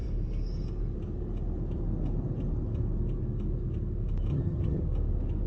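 Inside a car's cabin: the steady low hum of the engine and road, with the turn-signal indicator clicking evenly about three times a second.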